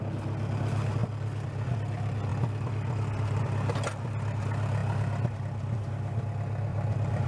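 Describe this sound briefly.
Tractor engine idling steadily.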